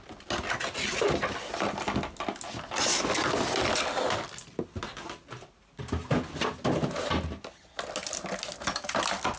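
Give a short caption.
Cardboard display box and clear plastic packaging tray being opened and handled: rustling, crinkling and scraping mixed with many small clicks and taps.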